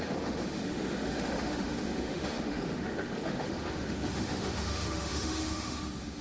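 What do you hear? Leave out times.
Freight cars rolling past on the rails.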